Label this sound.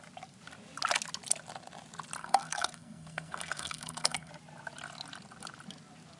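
liquid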